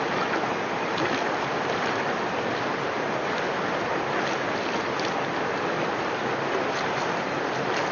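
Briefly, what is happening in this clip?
Steady, even outdoor background noise with a few faint ticks.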